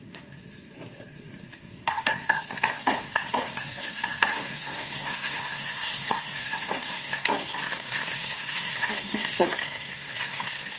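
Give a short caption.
Chopped ginger frying in hot coconut oil in a small nonstick saucepan.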